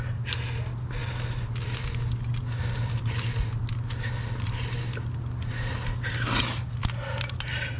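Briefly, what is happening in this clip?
A climber breathing hard, with a few heavy breaths, while the metal cams and carabiners of a trad rack clink and jangle in short scattered clicks.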